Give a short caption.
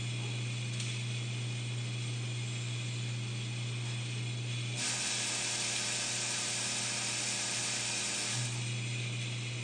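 Automated glass vial-handling machinery running: a steady low hum with scattered light ticks.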